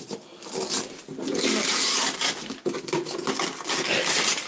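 Wrapping paper being torn and rustled off a gift box by hand, with a longer ripping stretch about two seconds in and small crackles and taps around it.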